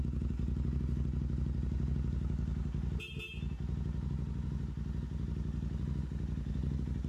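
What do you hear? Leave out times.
Motorcycle engine running steadily, with no revving.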